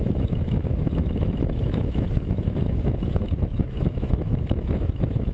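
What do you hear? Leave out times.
Steady low rumble of wind on the microphone mixed with vehicle and road noise, from a vehicle driving at speed on an open road.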